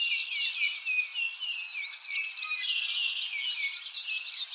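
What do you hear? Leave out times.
Many small birds chirping and trilling, their calls overlapping without a break.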